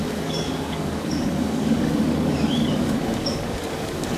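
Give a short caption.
Small birds chirping outdoors.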